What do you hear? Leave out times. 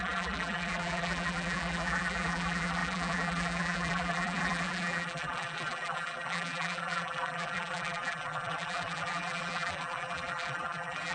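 2017 Harley-Davidson Ultra Classic's Milwaukee-Eight 107 V-twin with an S&S exhaust being started.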